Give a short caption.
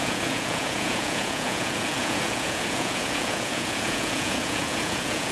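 Ilyushin Il-14T's right-hand Shvetsov ASh-82T radial piston engine running steadily with its propeller turning, on the engine's first start. The sound is loud and even, with no change in speed.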